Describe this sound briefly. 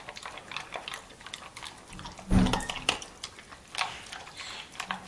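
A Border Collie eating kibble mixed with yogurt from a bowl: irregular crunching and clicking of the kibble against the bowl, with wet licking.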